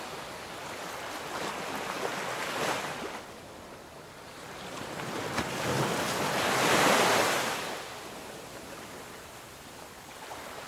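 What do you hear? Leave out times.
Small ocean waves breaking and washing up a sandy beach.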